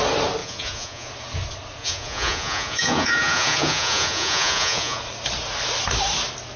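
Off-camera handling noise: a few knocks and clatters with rubbing between them. The sharpest knock comes about five and a half seconds in.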